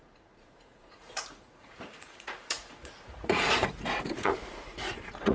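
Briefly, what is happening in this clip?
Wooden boards and door of a homebuilt plank smoker being handled and opened: wood rubbing and scraping.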